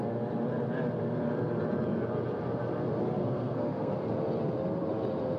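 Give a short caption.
Two-stroke V6 outboard racing engines of Formula 1 powerboats running at racing speed, a loud steady drone with no distinct crash impact heard.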